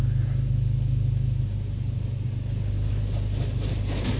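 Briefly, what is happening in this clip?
Automatic car-wash water jets spraying against the car's windows and body, heard from inside the cabin over a steady low hum.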